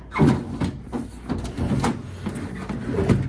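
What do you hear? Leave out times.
A Power Macintosh G4 tower case being turned and slid by hand across a wooden desk: scraping and rubbing broken by several short knocks.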